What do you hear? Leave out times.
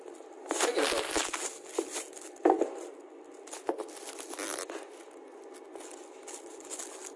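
Handling noise as the recording phone is picked up and repositioned.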